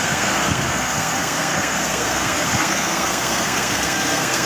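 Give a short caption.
Diesel engine of a single-drum road roller running steadily as it rolls over a loose gravel layer.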